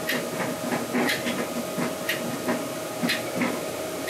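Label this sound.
clock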